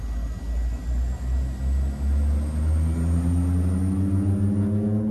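The DHC-6-300 Twin Otter's twin PT6A turboprop engines and propellers power up as the power levers are advanced. A heavy, loud drone rises in pitch and loudness from about halfway through, with a faint high turbine whine climbing over it.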